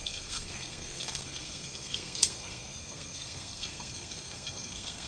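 Pork katsu frying in hot oil: a steady sizzle with small crackles and one sharper pop about two seconds in.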